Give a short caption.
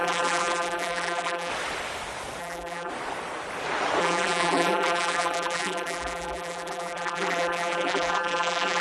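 Small sea waves lapping and washing up a sandy beach.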